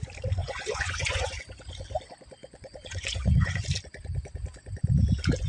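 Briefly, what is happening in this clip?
Small splashes and trickles of lake water at the shoreline, scattered and intermittent.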